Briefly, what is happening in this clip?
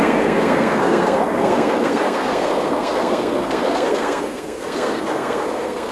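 Jet aircraft flying over.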